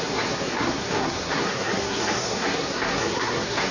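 Steady room noise with faint, regular ticks, about two or three a second.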